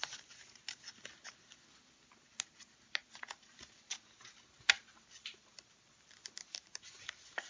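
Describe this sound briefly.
Sheet of paper being handled and folded by hand close up: scattered crinkles, rustles and small clicks.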